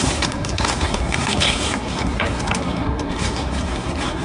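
Paper banknotes rustling as they are handled and slipped into a paper cash envelope in a ring binder: a few faint, crisp rustles and ticks, the sharpest about halfway through.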